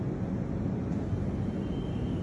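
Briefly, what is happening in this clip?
Metro train running into the station with a steady rumble.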